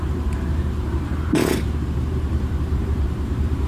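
Squeeze glue bottle sputtering air once in a short burst about one and a half seconds in, over a steady low background hum.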